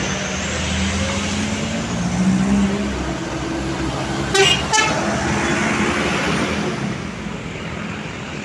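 Road traffic going by: truck and motorbike engines pass, with an engine swelling as a truck approaches one to three seconds in. A vehicle horn gives two short toots about four seconds in, and the traffic noise fades towards the end.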